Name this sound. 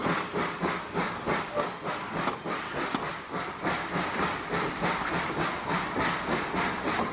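steam train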